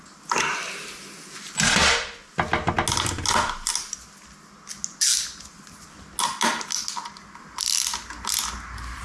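Small hand ratchet clicking in short runs of ticks as it tightens the pivot nut of a motorcycle front brake lever, with a sharp knock of metal tools just under two seconds in.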